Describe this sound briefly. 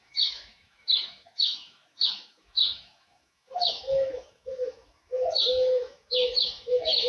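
Birds chirping.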